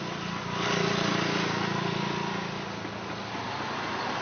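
Motor vehicle engine running steadily, with road traffic passing; a vehicle grows louder about half a second in and fades away.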